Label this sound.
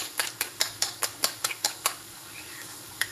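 spoon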